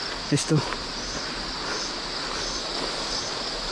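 Steady, high-pitched chorus of insects. Two short voice sounds from a person come about half a second in.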